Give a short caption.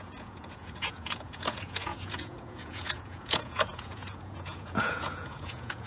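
Irregular light clicks and rattles of a plastic steering-column combination switch and its wiring being handled.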